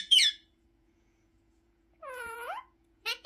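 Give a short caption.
Indian ringneck parakeet chattering: a string of chirps and short whistles, with several quick runs of rapid repeated notes.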